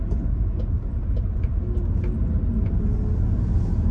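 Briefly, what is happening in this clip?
Honda kei car's small engine running steadily, heard from inside the cabin, with a few light clicks.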